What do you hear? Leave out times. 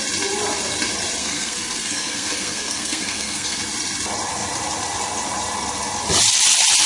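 Sliced potatoes frying in oil in a nonstick pan: a soft hiss while the glass lid is on.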